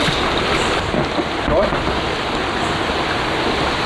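Steady rushing of water flowing in a shallow rocky creek. A knock and a short vocal sound come about one and a half seconds in.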